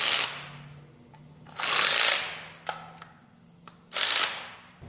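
Cordless impact wrench hammering in three short bursts, driving bolts into a John Deere 4230 engine block. The first burst comes at the start, the second about two seconds in and a shorter third about four seconds in.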